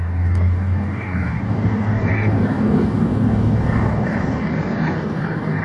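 Spirit box radio sweep played from a phone: a steady, loud hiss of static, with short fragments of sound breaking through now and then.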